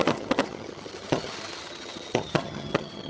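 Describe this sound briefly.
Fireworks display.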